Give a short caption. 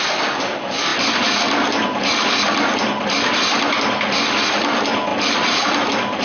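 Automatic wire stripping, twisting and soldering machine running.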